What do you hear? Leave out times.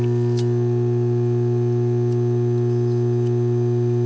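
Dental lab vibrator running with a steady low electric buzz while dental stone is trickled into a triple tray impression on it.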